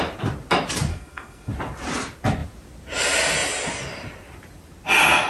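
A person's breathing: a long exhale about two and a half seconds in, and a short, sharp breath near the end, after a few faint small knocks and rustles.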